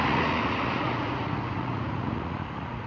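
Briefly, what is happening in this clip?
A vehicle passing close by and moving away.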